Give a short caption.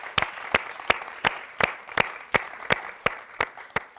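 Applause, with sharp, close handclaps standing out above the rest.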